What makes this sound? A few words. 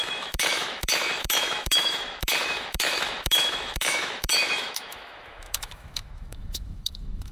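gunfire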